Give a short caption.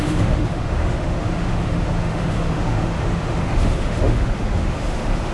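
Cabin noise of an articulated transit bus under way: a steady low rumble of engine and road noise, with drivetrain tones that shift in pitch now and then, and a couple of faint clicks.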